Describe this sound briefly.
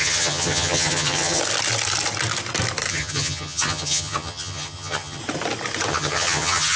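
Twin-shaft plastic shredder running, its interlocking cutter discs crunching and cracking hard plastic scrap in a dense stream of snaps and clatters over a steady low motor hum.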